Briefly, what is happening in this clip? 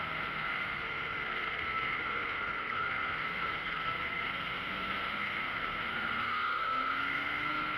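Yamaha XJR motorcycle riding at road speed.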